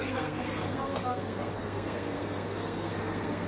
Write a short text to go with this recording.
Locals and tourists talking under the birds's cheep. The sound of the touristic buses in the background.